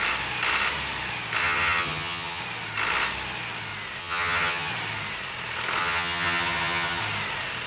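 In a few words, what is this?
tractor engine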